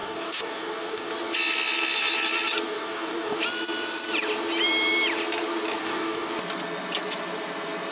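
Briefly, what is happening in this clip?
A power drill runs in short bursts.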